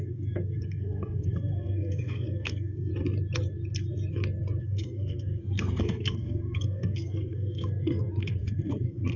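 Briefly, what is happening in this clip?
Fluffy freezer frost crunching: many sharp, crisp crunches in irregular succession over a steady low hum.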